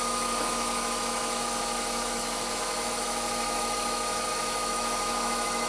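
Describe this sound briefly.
Nomura NN-32YB2 CNC lathe running and turning a brass bar, a steady machine hum made of several constant tones.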